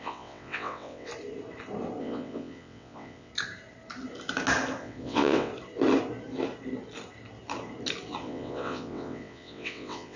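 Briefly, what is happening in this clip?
Close-up chewing and mouth sounds of a person eating string hoppers (idiyappam) with curry by hand. The sounds come in irregular bursts of wet smacks and soft crunches.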